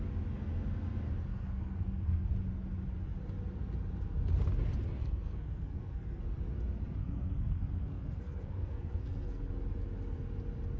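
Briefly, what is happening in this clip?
Steady low rumble of a U-Haul box truck's engine and tyres on the road, heard from inside the cab, with a few short clicks along the way.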